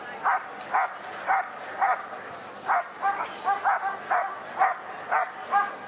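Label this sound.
dog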